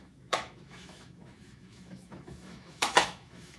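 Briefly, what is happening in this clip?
A few light clicks and knocks of craft supplies being handled and set down on a tabletop.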